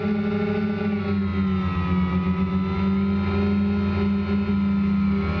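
DJI Phantom quadcopter's motors and propellers buzzing steadily, heard close up from the camera mounted on the airframe. Its several tones shift in pitch a second or two in.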